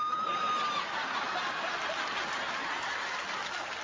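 A single held, high-pitched yell lasting about a second, then a studio audience laughing and applauding.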